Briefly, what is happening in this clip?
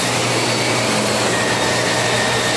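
Shark Rotator upright vacuum cleaner running steadily as it is pushed over plush carpet, a constant motor hum with a high whine.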